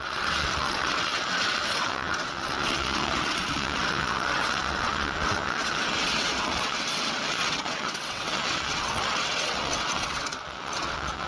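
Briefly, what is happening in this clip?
A 5-inch gauge miniature steam locomotive running along its track, heard from the car riding right behind it: a steady rushing rattle of wheels on the rails and the running engine.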